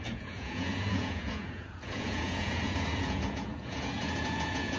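Winch motor running under load, pulling a log on a log trailer: a steady mechanical whir that pauses briefly about two seconds in, then runs on with a faint whine.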